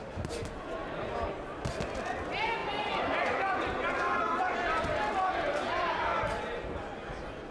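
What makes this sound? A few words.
crowd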